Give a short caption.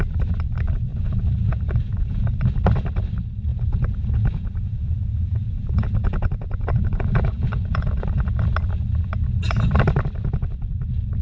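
Vehicle driving fast on a rough dirt road, heard from inside the cabin: a steady deep rumble of tyres and engine, with frequent knocks and rattles as it goes over bumps and stones.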